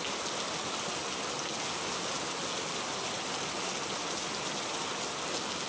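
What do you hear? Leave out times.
Heavy rain falling steadily, an even hiss with the odd sharper drop ticking through it.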